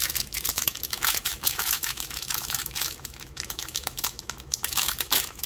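A small crinkly blind-bag wrapper being crumpled and torn open by hand: continuous irregular crinkling throughout.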